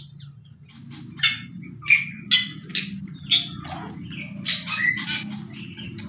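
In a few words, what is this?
bird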